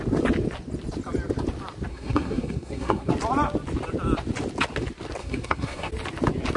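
Basketball being dribbled on a concrete court, a string of short sharp bounces, with players' voices calling out. A steady low rumble of wind on the microphone lies underneath.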